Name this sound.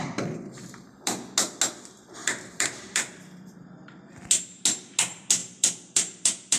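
hammer and chisel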